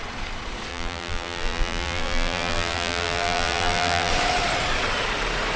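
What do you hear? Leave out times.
Double-decker bus driving past.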